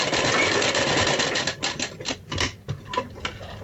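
Straight-stitch sewing machine stitching through a paper pattern and cloth: a soft run of quick needle clicks for about the first second and a half, slowing to scattered single ticks.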